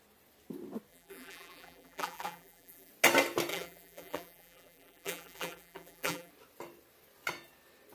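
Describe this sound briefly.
Stainless steel cooking pot being handled: a series of metal clanks and knocks.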